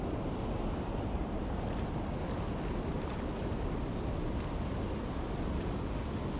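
Steady, loud rushing noise with no clear pitch or rhythm, like surf or wind buffeting the microphone.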